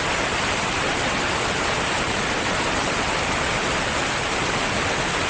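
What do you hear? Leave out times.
High-speed film slitting and rewinding machine running, its rolls of plastic film spinning with a steady, even rushing whir.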